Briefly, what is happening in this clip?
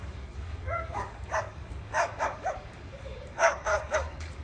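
White cockatoo imitating a dog, giving a series of short barks, many in quick pairs, over a steady low rumble.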